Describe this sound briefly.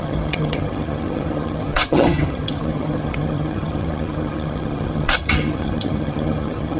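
Rifle shots on a shooting range.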